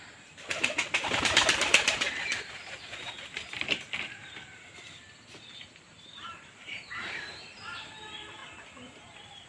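A bird's wings flapping hard in a rapid burst lasting about two seconds, a few more flaps about four seconds in, then a few short bird calls in the second half.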